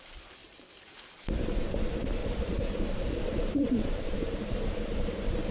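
Insects chirping in quick, even pulses, about five a second. About one and a half seconds in this cuts off suddenly as the microphone goes under the stream's water: a loud, muffled underwater rumble with scattered clicks and a steady hum.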